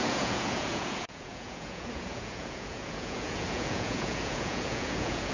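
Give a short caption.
Mountain stream rushing over boulders in white-water rapids, a continuous full hiss of water.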